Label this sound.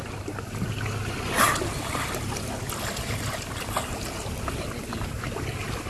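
boat engine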